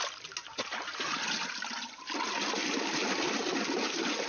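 Water sloshing and splashing in a metal basin as a clay pot is washed in it by hand, louder from about halfway through.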